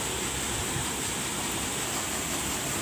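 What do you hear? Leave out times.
Steady rushing air noise from electric room fans, with a faint high whine on top.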